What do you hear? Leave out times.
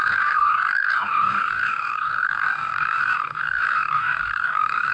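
Chorus of natterjack toads calling in steady, high-pitched trills.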